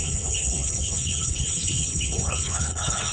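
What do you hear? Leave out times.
Steady high-pitched drone of a chorus of insects, over a low background rumble, with faint scattered short bird chirps.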